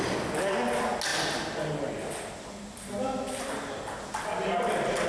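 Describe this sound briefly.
Table tennis balls clicking off bats and tables during rallies at several tables at once, with players' voices.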